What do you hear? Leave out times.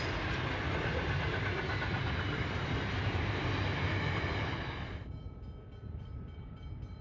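Container wagons of a long intermodal freight train rolling past close by.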